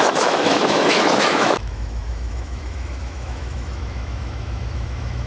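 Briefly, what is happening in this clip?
Diesel freight locomotive sounding its multi-chime air horn in three blasts, long, short, long, over the throb of its engine.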